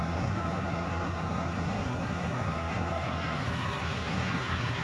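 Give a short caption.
New Holland Fiat 480 tractor's diesel engine running steadily, driving a wheat thresher: an even, pulsing low engine note with the thresher's steady whine over it.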